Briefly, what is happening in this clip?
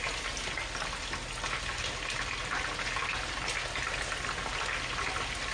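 Bacon-wrapped biscuits deep-frying in hot oil: a steady sizzle with frequent small crackles and pops.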